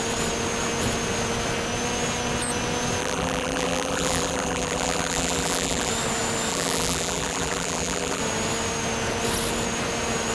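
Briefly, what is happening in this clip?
The FPV model plane's motor and propeller drone steadily through the onboard camera.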